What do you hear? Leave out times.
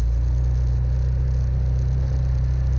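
Polaris Sportsman 570 ATV's single-cylinder engine running while the front plow blade pushes snow.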